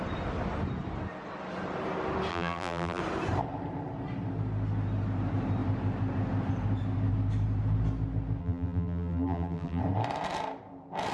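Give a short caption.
Ford Mustang GT's 5.0 L V8 running through a freshly fitted X-pipe exhaust with the resonators removed.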